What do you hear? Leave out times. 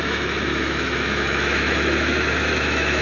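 David Brown 1594 tractor's diesel engine running steadily under load at low revs while pulling a reversible plough, growing gradually louder as it comes closer.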